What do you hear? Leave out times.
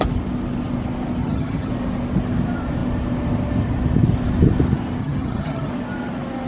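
BMW 120i convertible (E88) electro-hydraulic soft-top folding.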